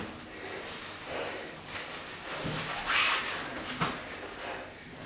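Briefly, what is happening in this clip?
Grapplers' bodies scuffing, rubbing and bumping on foam floor mats in a small room, with irregular shuffling noise and a few louder thumps.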